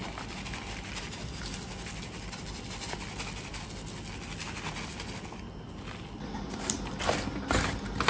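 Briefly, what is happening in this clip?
Halved Brussels sprouts being stirred and tossed in a stainless steel pan with a wooden spatula. After a quiet start, there are irregular clicks, knocks and scrapes of the spatula and sprouts against the metal.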